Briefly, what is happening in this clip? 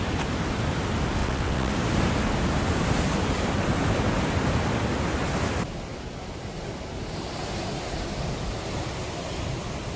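Ocean waves breaking against a rocky shore.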